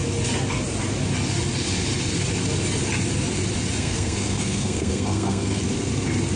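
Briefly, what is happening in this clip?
Wagyu beef pieces and fat sizzling on a teppanyaki steel griddle, with scattered clicks and scrapes of a metal spatula and fork against the griddle.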